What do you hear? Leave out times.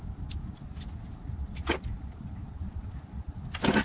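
Wire strippers clicking and snapping as a limit-switch wire is cut and stripped, with three distinct snaps.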